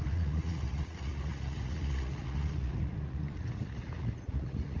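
Wind buffeting the microphone, an uneven low rumble, over a fainter hiss of a fountain jet splashing into a pool. The hiss eases about three seconds in.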